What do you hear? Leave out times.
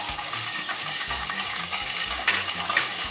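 Hot oil sizzling in a steel kadai as half-fried, sesame-coated chicken pieces are lifted out with a wire spider strainer. A few light metallic clinks sound over the frying.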